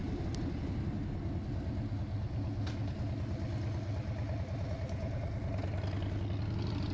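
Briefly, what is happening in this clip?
Harley-Davidson V-twin motorcycle engine running steadily while riding, a continuous low drone, with a few brief rushes of noise over it.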